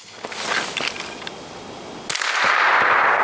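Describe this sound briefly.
Rifle shots fired one at a time at an uneven pace, several dozen in all. A hissing rush swells and fades under some stretches of the shooting.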